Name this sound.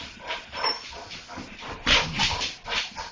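dog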